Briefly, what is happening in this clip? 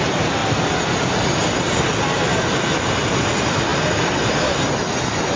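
Steady, loud rushing roar of a swollen river in flood.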